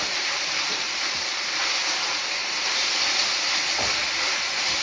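Spinach and onions sautéing in a pan, a steady sizzle.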